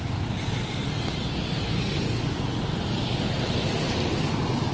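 Roadside traffic noise from cars, a jeepney and motorcycles on the highway: a steady engine-and-tyre rumble that swells in the second half as vehicles pass close.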